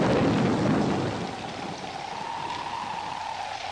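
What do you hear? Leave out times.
Rain-and-thunder storm sound.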